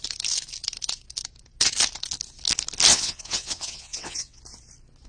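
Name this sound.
card pack wrapper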